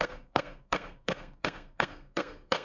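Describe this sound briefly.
Hammer tapping small nails into a glued-up stack of oak blocks to stop the pieces sliding.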